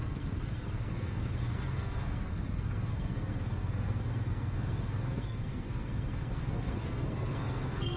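Steady engine hum and wind noise from a motorcycle riding through city traffic. Near the end a vehicle horn sounds once for about a second.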